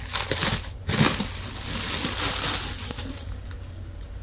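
Clear plastic packing bag crinkling as a folded dupatta is pulled out and opened up, with the cloth rustling. The crinkling starts sharply about a second in and dies down after about three seconds.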